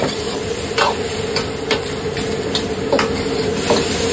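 Metal wok ladle clanking and scraping against a carbon-steel wok in irregular strokes, about two a second, as shredded chicken and vegetables are stir-fried with a steady sizzle. Under it runs the steady hum of the gas wok range.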